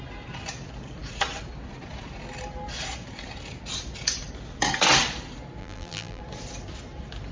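Scissors snipping through craft paper in a string of short cuts, with one louder clack about four and a half seconds in.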